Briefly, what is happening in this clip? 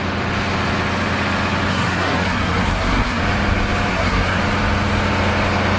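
Diesel tractor engine pulling hard under load while ploughing with a mounted reversible plough: a steady drone with a strong low hum.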